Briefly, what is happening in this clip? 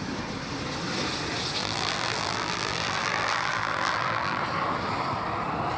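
BAE Hawk T1 jets taking off, their turbofan engines at full power.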